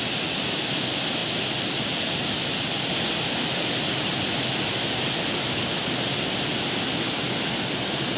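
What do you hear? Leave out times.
Steady rushing of water pouring over the rock steps of a waterfall cascade.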